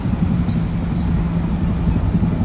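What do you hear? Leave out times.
Tandem-rotor CH-47 Chinook helicopter flying past, its rotors beating in a rapid low pulse over a steady drone. Short faint bird chirps come through at intervals.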